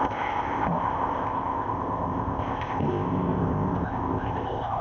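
Ice hockey play on the rink: skates carving and scraping the ice in a steady loud rush, with a few sharp clacks of sticks and puck.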